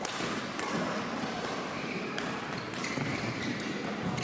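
Badminton rally: a string of sharp racket strikes on the shuttlecock at irregular intervals, with short squeaks of court shoes on the floor between about two and three and a half seconds in, all echoing in a large hall.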